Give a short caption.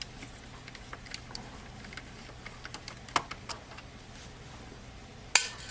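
Precision screwdriver turning out a small screw from a laptop's plastic back plate: a string of light, irregular metallic clicks and ticks, with a few sharper clicks.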